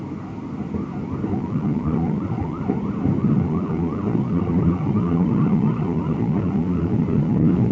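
An emergency vehicle's siren in a fast yelp, rising and falling about three times a second, starting about a second in and fading near the end, over a steady low rumble. A single sharp firework bang comes near the end.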